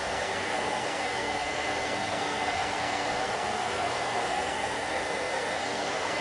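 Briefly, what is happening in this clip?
Handheld hair dryer blowing steadily, drying freshly screen-printed ink on a T-shirt, with a thin steady whine over the rush of air.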